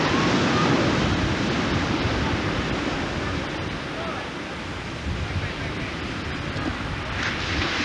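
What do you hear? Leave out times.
Sea waves breaking and washing on the shore.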